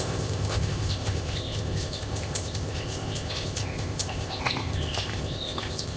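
Outdoor background with a steady low hum, faint bird chirps and scattered light clicks.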